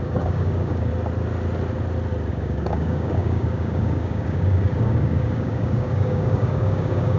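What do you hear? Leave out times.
BMW F800GS parallel-twin engine running steadily at low speed as the motorcycle rides up the ramp onto the ferry, with a faint steady hum above it.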